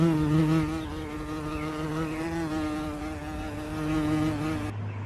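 A flying insect buzzing close by: a steady, slightly wavering drone that stops abruptly about five seconds in.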